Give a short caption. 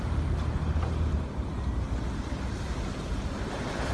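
Harbour water lapping and splashing against wharf pilings, swelling a few times, under a steady low rumble of wind on the microphone.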